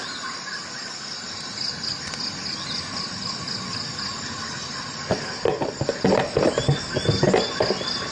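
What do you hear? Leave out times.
Multi-tool pliers' wire cutters snapping through 2.4 mm nails inside a clear plastic box.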